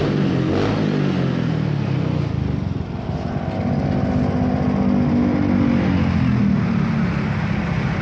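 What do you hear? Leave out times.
Yamaha Mio J scooter's single-cylinder engine being revved, its pitch rising and falling several times.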